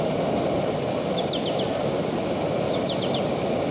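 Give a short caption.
Bush campsite ambience.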